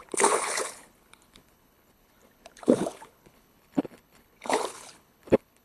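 Hooked chub splashing at the water's surface while being played: three short splashes about two seconds apart, the first the loudest.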